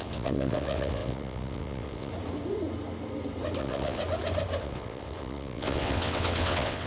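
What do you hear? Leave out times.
Domestic pigeons cooing again and again over a steady low hum.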